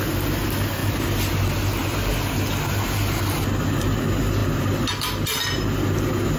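Mutton and bottle gourd curry simmering in a covered wok on a gas burner: a steady sizzling hiss over a low hum, with a couple of sharp clicks about five and a half seconds in.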